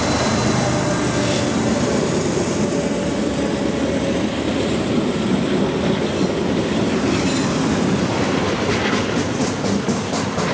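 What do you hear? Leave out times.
Heavy freight train with five GE diesel locomotives (ES44DC and C44-9W units) approaching and passing.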